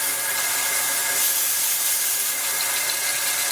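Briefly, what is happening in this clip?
Lego short-stroke four-cylinder two-stroke engine running steadily at high speed, fed through a hand-held hose: a constant hiss of the driving gas with a whirring, rattling hum from the plastic cylinders and crank that sets in abruptly and holds even.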